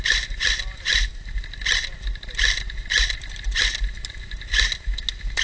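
Airsoft gun firing single shots: about ten sharp cracks at uneven spacing, from a half second to a second apart.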